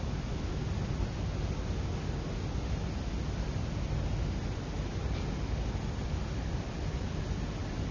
Soundscapes > Indoors
ANVSN0005 ROOMTONE#1
Noche. Interior: Cocina de un departamento en la ciudad. Tranquilo. Grabado con un Moto g32 Producido en Tucumán, Argentina, en 2025 Night. Interior: City appartment kitchen. Quiet. Recorded on Moto g32 Produced in Tucumán, Argentina, in 2025
kitchen, roomtones, night, roomtone, department, quiet, interior